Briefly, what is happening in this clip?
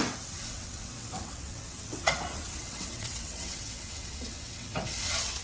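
Breakfast food sizzling steadily in a frying pan.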